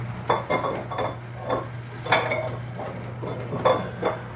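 A three-rail model train rolling along its track: irregular sharp metallic clicks and clacks as the wheels pass over rail joints, over a steady low hum that stops near the end.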